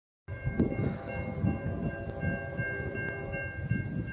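A train rumbling past, with a locomotive horn sounding a steady high chord of several tones over it. It starts abruptly about half a second in, after dead silence.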